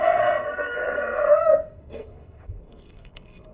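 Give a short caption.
Chickens clucking in quick runs of short calls.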